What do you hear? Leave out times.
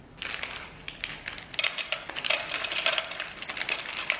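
A plastic snack bag crinkling and dry seeds pouring and rattling into a plastic pet bowl. A few separate clicks come first.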